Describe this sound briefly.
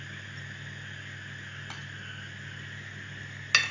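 A metal fork and spoon clink against a glass mixing bowl as boiled squid and water spinach are tossed together. There are a handful of sharp clinks.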